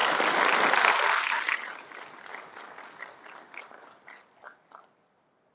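Audience applauding: a loud burst of clapping for about two seconds that thins out into scattered claps and stops about four and a half seconds in.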